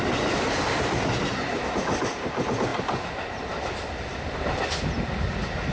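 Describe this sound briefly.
KiHa 183 series diesel express train approaching and running through at speed. Its diesel engines and wheels grow loud, with wheels clacking over rail joints as the cars pass.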